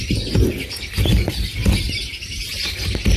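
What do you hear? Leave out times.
Scattered light taps and scrapes of a small metal chisel prying at a rock lodged in a rotted hollow of a Chinese elm's dead wood, with a few louder knocks. Birds chirp steadily in the background.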